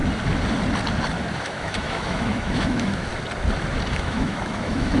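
Small boat on open water: wind buffeting the microphone and water washing against the hull, with a short sharp rush of sound right at the start. The upper hiss thins out about four and a half seconds in.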